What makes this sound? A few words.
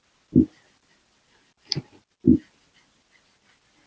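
whiteboard marker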